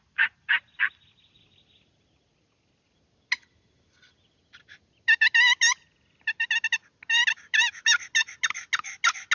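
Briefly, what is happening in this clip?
Turkey yelping.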